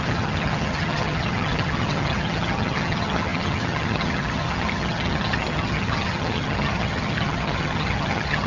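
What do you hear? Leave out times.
Water of an artificial backyard stream running steadily, pouring and trickling, with a steady low rumble underneath.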